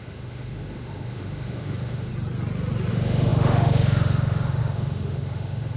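A motor vehicle's engine passing by: a low hum that grows louder to a peak about four seconds in and then fades away.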